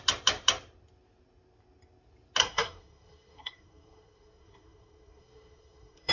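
A glass bowl and silicone spatula knocking together as chopped ham is tapped out of the bowl into a skillet: five quick sharp taps in under a second, then two more about two seconds later. Near the end comes one louder clink with a brief ring.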